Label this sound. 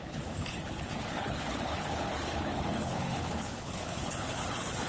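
truck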